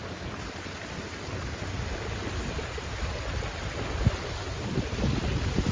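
Steady rushing noise with wind buffeting the microphone in uneven low gusts, which grow stronger in the second half.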